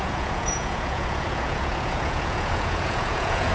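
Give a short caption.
Slow-moving CN freight train's boxcars rolling past.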